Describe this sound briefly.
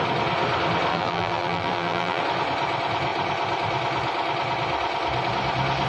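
Steady hiss of a hose-fed paint spray gun laying clear coat on car panels, over the steady hum of a running motor.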